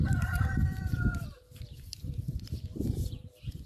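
A rooster crowing once: one long call that ends about one and a half seconds in.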